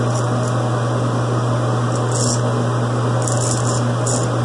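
Steady low electrical hum, with a few faint, short scrapes of a straight razor cutting stubble on the upper lip.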